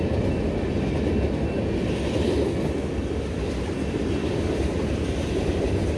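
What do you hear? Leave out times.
Freight train cars (tank cars and covered hoppers) rolling past close by: a loud, steady rumble of steel wheels on the rails, with scattered sharp clacks as wheels pass over the rail joints.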